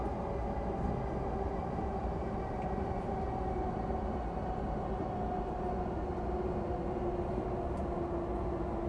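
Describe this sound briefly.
Onboard running sound of a Chuo Line E233-series electric train: steady wheel rumble on the rails, with a traction-motor whine that slowly falls in pitch as the train slows.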